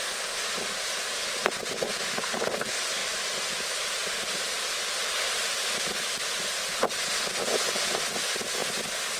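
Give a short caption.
Storm-surge surf breaking against a sea wall and washing up a slipway, a steady rushing noise with wind buffeting the microphone. A few sharp knocks stand out.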